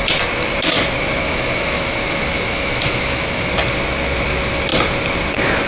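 A few faint, scattered keystrokes on a computer keyboard, the loudest about half a second in, over a faint steady hum.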